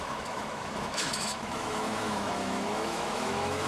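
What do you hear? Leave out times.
DKW Munga's two-stroke engine running while the vehicle drives, heard from inside.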